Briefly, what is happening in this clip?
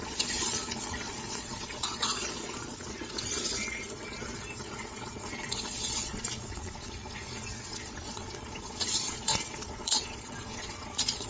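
Washed rice being tipped and pushed off a steel plate into a pot of mutton and masala: a few short soft rushes of sliding rice.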